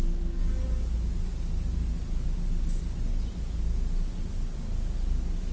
Tempelhofer Feld, Berlin, Deutschland - within deep manhole
havn't recognized this about 4 to 5 meter deep manhole before. standing wave of low frequency inside, and some dripping water. will reviste when outside sounds are present, which will probably influence the resonance inside. hot and quiet saturday morning.
Sony PCM D50, DPA4060)
Berlin, Germany, July 2013